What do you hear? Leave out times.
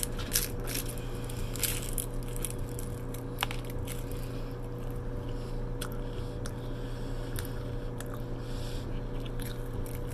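A person biting and chewing fried lumpia (spring rolls) close to the microphone.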